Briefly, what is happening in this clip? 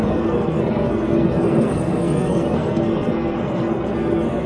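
JR West KiHa 120 diesel railcar heard from inside, its engine and running gear making a steady hum with a few low tones as it runs slowly into a station.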